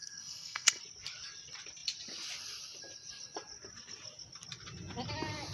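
Goat bleating once near the end, a drawn-out call, after scattered small clicks and knocks while the goats feed.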